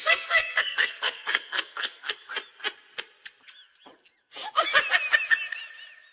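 People laughing hard in quick, high-pitched bursts of about four or five a second, several voices overlapping. The laughter breaks off just after four seconds in, comes back loudly, then stops abruptly near the end.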